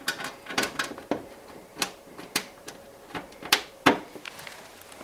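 Scattered light clicks and knocks of screws and tools being handled against a tumble dryer's sheet-metal side panel as the screws are set in, with a sharper knock about four seconds in.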